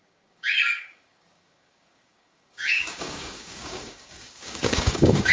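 A cockatiel gives a short, high chirp just under a second in. After a pause, another chirp comes, then the flutter and rustle of cockatiel wings flapping, loudest near the end, with one more chirp in the middle of it.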